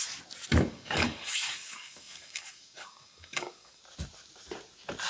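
A heavy car front seat being shifted inside the car, knocking twice against the body a little under a second in. Then comes a brief rustle, and a few light clicks and taps follow as it is worked loose.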